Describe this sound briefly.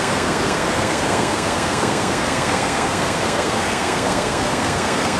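Steady, unbroken rush of water pouring down a waterfall.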